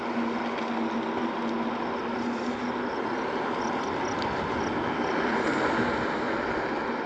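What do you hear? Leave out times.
Segway Ninebot Max G2 electric scooter riding along a paved path: steady rolling noise from the tyres, with a low hum that wavers a little in pitch as the speed changes, and some wind on the microphone.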